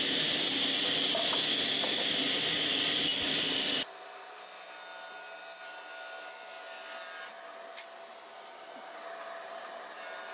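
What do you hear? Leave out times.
Table saw running and ripping a timber board to width: the steady whine of the spinning blade with the rasping noise of the cut.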